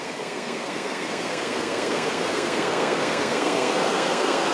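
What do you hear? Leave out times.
Rushing floodwater of a stream in spate after heavy storm rain, a steady rush of fast muddy water over riffles.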